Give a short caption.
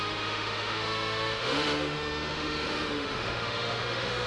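Motorcycle engine running under way at steady revs.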